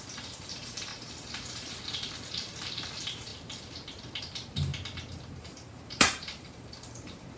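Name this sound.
frying oil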